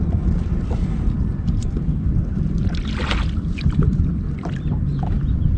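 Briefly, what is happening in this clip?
Steady low rumble out on the water.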